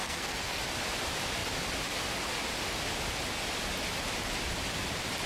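Steady rain falling as an even hiss, with no distinct drops or thunder.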